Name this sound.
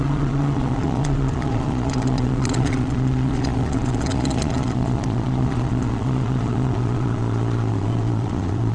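car engine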